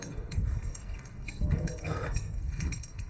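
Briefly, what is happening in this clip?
Metal climbing gear clinking and jangling in irregular, ringing clicks, over the dull thuds of footsteps.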